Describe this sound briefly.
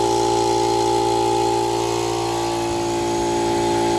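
Motomil 25-litre 2 HP air compressor running steadily on 220 V, its freshly rewound two-pole electric motor driving the pump to fill the tank, with a steady hum and whine. This is the motor's test run after rewinding.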